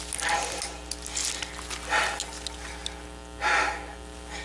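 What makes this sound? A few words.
breathing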